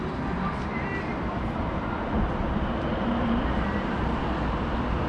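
City street ambience: a steady hum of road traffic with faint voices of passers-by.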